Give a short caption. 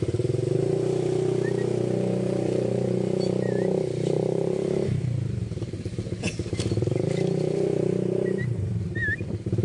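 Motor scooter engine running, its pitch dropping and climbing again a few times as the throttle changes. A few short, high bird chirps sound over it.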